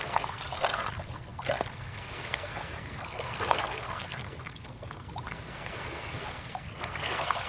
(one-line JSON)
{"title": "Svartsöstaden, Luleå, Sweden - small waves", "date": "2009-08-23 11:49:00", "description": "small waves at the beach in Svartönstaden area i Luleå Sweden. captured with minidisc and a small condenser microphone attached to a stick in the sand. You can hear a boat passing by far away and how the tides rises.", "latitude": "65.56", "longitude": "22.19", "altitude": "18", "timezone": "Europe/Stockholm"}